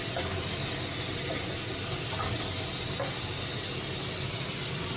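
Diced chicken breast sizzling in a hot nonstick frying pan: a steady hiss, with a few light clicks of tongs against the pan, the sharpest about three seconds in.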